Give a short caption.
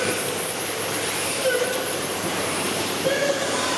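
Several 1/10 electric touring cars with 13.5-turn brushless motors racing round an indoor carpet track, their motors and drivetrains whining as they rise and fall with throttle, echoing in the hall. An indistinct voice is heard underneath.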